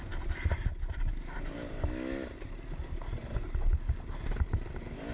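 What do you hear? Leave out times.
Dirt bike engine revving up and down over and over as it is ridden hard along a rough woods trail. A heavy low rumble and scattered knocks and rattles run under it as the bike bounces over the ground.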